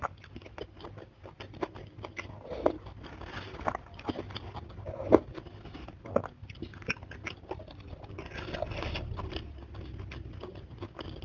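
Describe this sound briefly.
Close-up mouth sounds of someone eating noodles, meatballs and tofu in broth: wet chewing with many small smacks and clicks.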